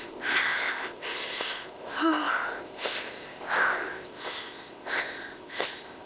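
A hiker's heavy breathing, panting in and out about once a second from the strain of climbing a steep uphill trail, with a sharp tap late on.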